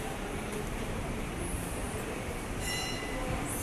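Steady din of a packed temple hall: many indistinct voices blurred into a continuous rumble. About three seconds in, a brief high metallic ring sounds over it.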